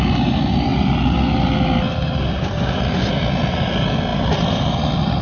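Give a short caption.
Butane blowtorch on a screw-on gas canister firing its flame into the firebox of a small stainless wood stove to light the kindling.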